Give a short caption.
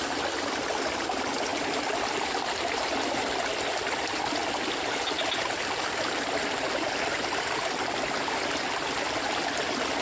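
Steady rush of running water in a small ditch, an even hiss that holds unchanged, with a faint thin high tone running under it.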